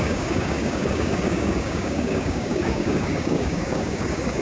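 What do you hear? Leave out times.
Ocean surf breaking and washing up the beach.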